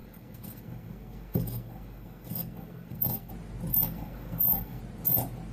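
Dressmaking scissors cutting through fabric: a run of sharp metallic snips in the second half, about one every two-thirds of a second, after a soft knock about one and a half seconds in.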